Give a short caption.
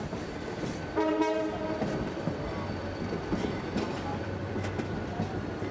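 Passenger train riding noise heard from aboard the car: a steady rumble and rattle of wheels on the rails.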